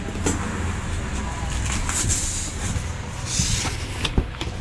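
Corrugated cardboard carton being opened by hand: its flaps scrape and rustle, with scattered light knocks and two brief swishes of cardboard sliding about two and three and a half seconds in.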